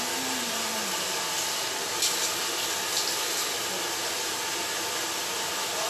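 Water running steadily from a shampoo-basin spray nozzle over hair as bleach is rinsed out.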